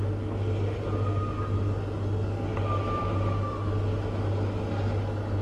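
Steady low hum under faint background noise, with a faint thin high tone about a second in and again near the end.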